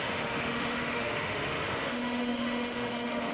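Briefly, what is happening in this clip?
John Deere 8400i self-propelled forage harvester chopping standing corn: its Liebherr V12 engine and chopper running steadily under load. Several held whining tones drift slightly in pitch over a dense mechanical noise.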